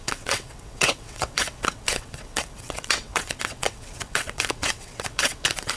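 Tarot deck being shuffled by hand: a string of irregular short, sharp clicks and taps as the cards slap against each other, a few per second.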